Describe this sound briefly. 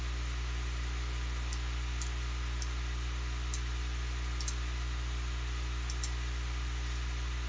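Sparse, irregular light clicks from a computer mouse, about a dozen spread unevenly with one quick pair, over a steady low hum.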